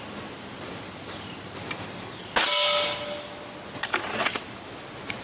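A single shot from a Beeman RS2 .22 break-barrel air rifle, with the pellet clanging off a frying pan target, which rings briefly, a little under two and a half seconds in. Two sharp clicks follow about a second and a half later. A steady high insect drone runs underneath.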